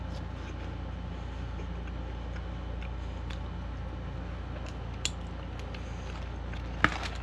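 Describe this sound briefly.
Close-up chewing of fries dipped in nacho cheese.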